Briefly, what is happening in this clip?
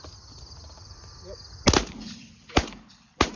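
Shotguns firing at pigeons in two strings of sharp, loud shots.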